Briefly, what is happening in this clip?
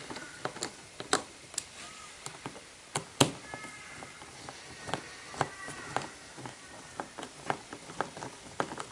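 Hand screwdriver turning screws into a plastic car instrument cluster housing, with scattered small clicks and knocks of the tool and plastic parts being handled.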